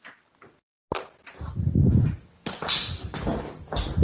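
The call audio drops out for about a second, then a sharp click and faint, irregular rustling and muffled noise come through an open video-call microphone.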